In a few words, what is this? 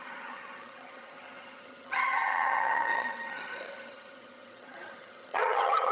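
dog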